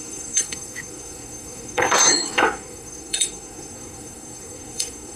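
A steel wrench and a diesel injector body clinking together as they are handled, during the job of loosening the injector's bottom nozzle nut. There are about five sharp metallic clinks, the loudest about two seconds in, with a short ring.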